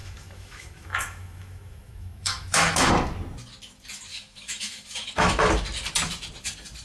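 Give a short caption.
A dorm-room door being handled: a string of separate thumps and clicks from the latch and the door moving.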